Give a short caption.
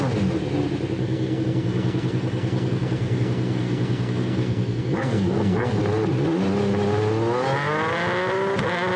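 Alfa Romeo 155 V6 Ti race car's 2.5-litre V6 running while stationary during its warm-up. It comes down off a blip of the throttle to a lumpy idle.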